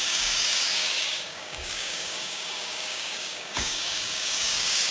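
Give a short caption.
Canister vacuum cleaner running, its suction hiss swelling and easing several times as the floor nozzle is pushed over a wooden floor, with a few light knocks.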